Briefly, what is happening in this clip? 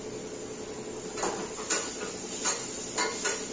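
Metal spoon knocking and clinking against a steel kadai while stirring a ridge-gourd stir-fry.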